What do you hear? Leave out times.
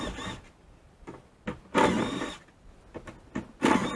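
Cordless power driver running in several short bursts.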